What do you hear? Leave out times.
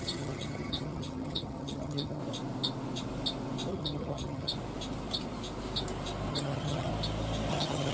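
Coach engine running, heard from inside the cab.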